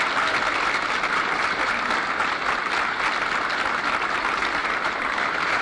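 Crowd applauding steadily: a dense, even clapping that holds its level throughout.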